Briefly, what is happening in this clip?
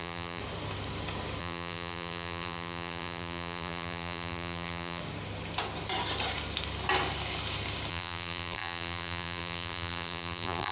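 Cubed potatoes sizzling steadily as they fry in oil in a steel pot.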